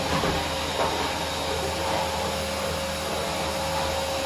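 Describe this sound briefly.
Red canister vacuum cleaner running steadily with a constant whine as its floor nozzle is pushed over a wooden floor. A few sharp knocks cut through it.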